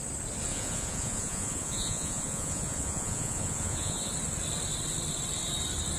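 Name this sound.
insects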